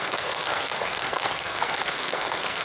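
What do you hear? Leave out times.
Continuous irregular crackling and crinkling, with scattered sharp clicks and no steady rhythm.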